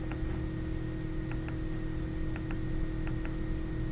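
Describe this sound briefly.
Computer mouse buttons clicking, single clicks and quick pairs spaced irregularly, as text is selected and pasted with the mouse.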